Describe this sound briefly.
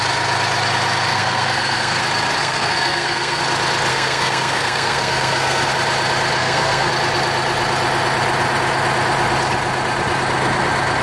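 Detroit Diesel truck engine idling steadily, heard close up at the engine.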